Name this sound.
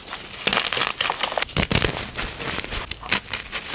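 gym chalk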